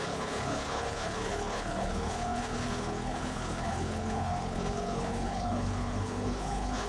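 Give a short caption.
A 408 cubic-inch Ford Windsor stroker V8, carbureted and fitted with a single-plane intake, running a wide-open-throttle power pull on an engine dyno, loud and unbroken throughout.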